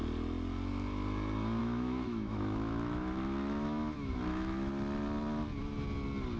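Suzuki DR-Z400SM's single-cylinder four-stroke engine accelerating away from a stop, its pitch rising through each gear with three upshifts: about two and a half, four and a quarter, and five and a half seconds in. The pitch then eases slightly lower near the end.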